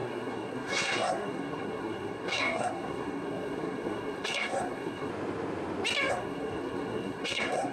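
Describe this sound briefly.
Alexandrine parakeet calling.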